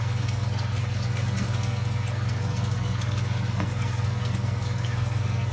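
Steady low electrical hum of running aquarium equipment such as pumps, with several faint steady tones above it and an even hiss.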